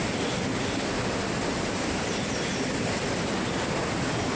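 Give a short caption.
Mountain stream running over rocks: a steady rush of water.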